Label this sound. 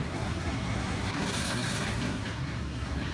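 freight train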